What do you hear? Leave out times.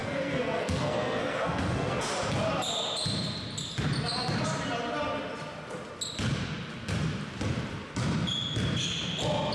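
A basketball bouncing on a hardwood gym floor during play, a series of short knocks, with players calling out on court. It all rings in a reverberant sports hall.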